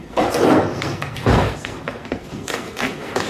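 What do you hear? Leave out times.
Handling noises at a kitchen counter: a plastic bag holding a marinated pork roast rustling.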